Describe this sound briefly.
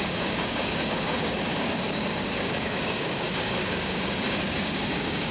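Freight train of covered hopper cars rolling past at close range: steel wheels running steadily over the rails.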